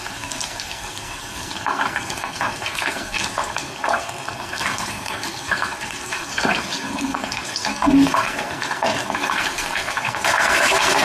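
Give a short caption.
Samosas deep-frying in a pan of hot oil.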